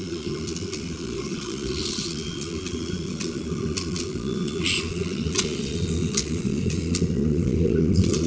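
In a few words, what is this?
jet airliner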